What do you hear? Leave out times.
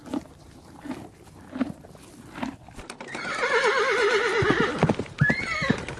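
Horses in a field.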